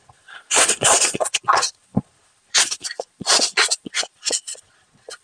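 Short rushes of air from a rubber dust-blower bulb squeezed again and again over the open filter wheel, mixed with small clicks and rustles of handling the parts.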